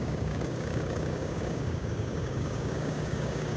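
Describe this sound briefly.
Road and engine noise of a moving vehicle, a steady low rumble with wind buffeting the microphone.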